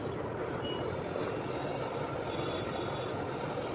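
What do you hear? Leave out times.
Gas brazing torch flame rushing steadily as it heats a brazed copper pipe joint on an air-conditioner condenser coil, with a few faint short high beeps.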